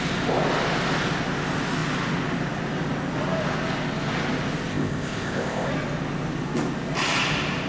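Ice hockey game in a rink: two hissing scrapes of skates on the ice, about half a second in and near the end, with a sharp crack just before the second. A steady low rink hum runs underneath.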